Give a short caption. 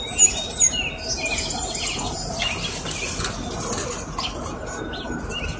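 Small birds chirping: scattered short, high chirps.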